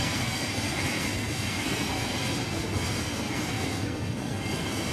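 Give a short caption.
Double-deck electric suburban trains running through the station tracks: a steady rumble of wheels on rail with clicks as wheels pass rail joints.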